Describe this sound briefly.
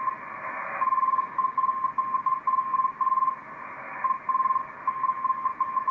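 Morse code (CW) from an amateur radio station, heard as one steady beep keyed on and off at about 20 words per minute through an Icom IC-7300 receiver, over a constant hiss of band noise that swells in the pauses between words.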